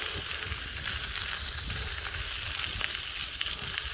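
Wind rumbling on the microphone of a moving bicycle, over a steady hiss of tyres rolling on a dirt road, with a few faint ticks.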